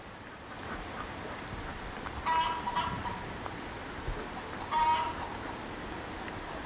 Walking Festival of Sound
13 October 2019
Ouseburn Farm sounds
North East England, England, United Kingdom